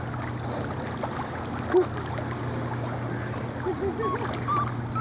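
Shallow bay water trickling and lapping gently around a small dog's legs as it wades, over a steady low hum. A brief sharp sound comes about two seconds in, and faint voices are heard near the end.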